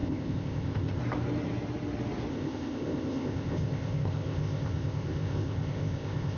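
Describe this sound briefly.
A steady low machine hum with a few sharp knocks and clicks, two of them close together in the latter part.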